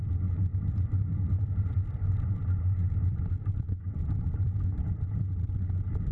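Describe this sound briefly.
Mountain bike riding a snowy, muddy trail, heard through an action camera's microphone: a loud, steady low rumble of wind buffeting and tyre noise.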